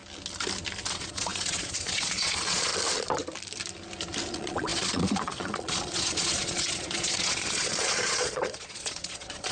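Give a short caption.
Water pouring and splashing into a plastic bucket in repeated rushes, over the steady hum of the pool's filter pump.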